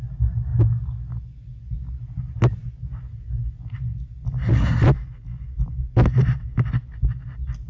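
Wind buffeting the microphone in a low, uneven rumble, with a few sharp knocks and short rustling bursts from handling.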